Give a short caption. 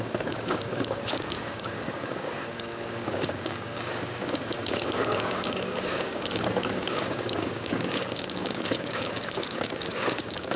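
Dense crackling and scraping of a person crawling on his belly across stone paving, over a steady outdoor background hiss.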